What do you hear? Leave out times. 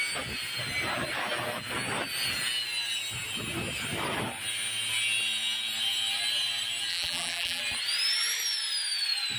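Angle grinder cutting through a worn-out steel ceramic-cutting blade: a high whine over rasping grinding.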